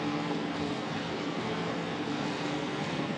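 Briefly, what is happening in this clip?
Building ventilation droning steadily, with a low hum under a broad hiss.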